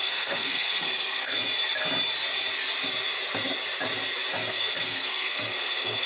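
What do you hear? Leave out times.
Handheld electric mixer running steadily, its beaters creaming butter and sugar in a glass bowl. A few sharp clicks come from the beaters knocking against the glass.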